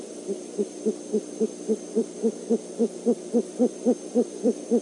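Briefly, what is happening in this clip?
Great horned owls calling.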